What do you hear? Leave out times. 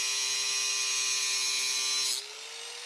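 Angle grinder with a cutoff disc running steadily and cutting a thin metal strap in two bouts.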